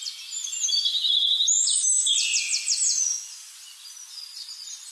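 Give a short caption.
Songbirds singing.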